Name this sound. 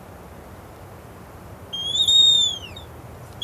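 bird whistle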